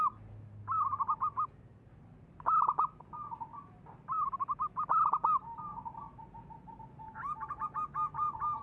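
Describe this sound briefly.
Zebra dove (perkutut) cooing.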